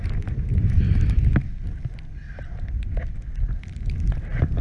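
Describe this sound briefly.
Snowboard riding through deep powder snow: the board hissing and swishing through the snow under a steady low rumble of wind on the camera microphone.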